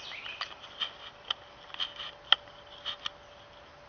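Woodland background: a steady high insect drone with a few short bird chirps, and a scattering of sharp ticks.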